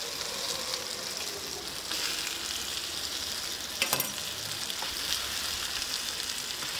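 Food frying in oil on a hot griddle, a steady sizzle, with a short metal clatter about three and a half seconds in.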